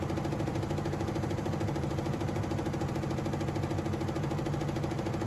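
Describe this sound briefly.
Tajima multi-head computerised embroidery machine stitching, its needles running at speed in a fast, even mechanical chatter over a steady hum.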